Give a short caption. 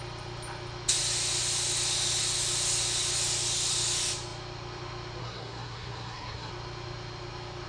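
Gravity-feed spray gun hissing as it sprays clear coat loaded with silver metal flake.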